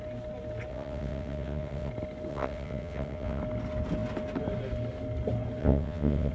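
JR West 321 series electric commuter train running: a low rumble of wheels on track that grows a little louder, under a steady hum. Two sharp clicks come about a third of the way in and again near the end.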